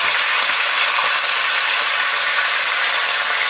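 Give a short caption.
Bacon strips sizzling in a hot frying pan with garlic olive oil as more strips are laid in: a steady hiss with a few faint ticks of spitting fat.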